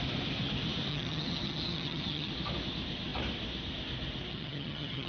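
Nankai 7100-series electric train running away along the platform track, its rumble and wheel noise slowly fading, with two sharp clicks about three seconds in.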